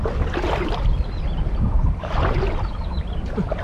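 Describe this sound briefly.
Shallow river water splashing and sloshing in irregular bursts as someone wades through it.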